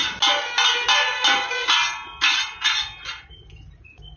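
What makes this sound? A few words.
spatula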